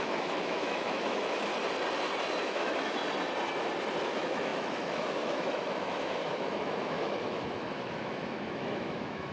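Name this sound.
freight train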